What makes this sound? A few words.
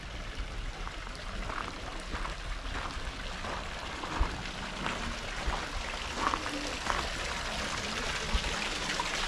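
running water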